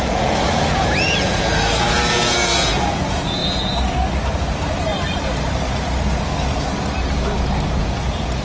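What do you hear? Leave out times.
Steady low rumble of a car's engine and road noise heard from inside the cabin while driving slowly, with indistinct voices of people outside.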